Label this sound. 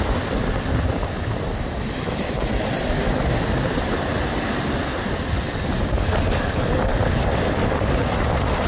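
ocean waves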